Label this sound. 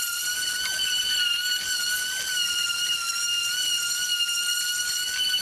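shop machinery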